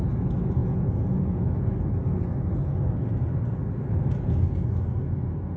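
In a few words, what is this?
car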